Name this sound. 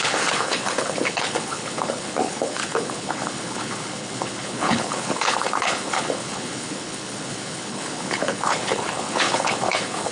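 dog chewing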